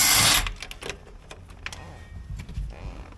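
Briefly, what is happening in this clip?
A Honda Civic's factory steering wheel being worked loose and pulled off the steering column: a series of clicks and knocks.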